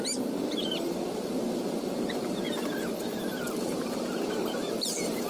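Small birds chirping in short, high calls scattered over a steady low outdoor hum, with a sharp click a little after four and a half seconds in.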